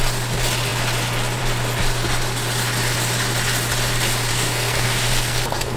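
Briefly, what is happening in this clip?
Thick soy-based braising sauce bubbling and sizzling hard in a pan of chicken drumettes as it reduces to a glaze.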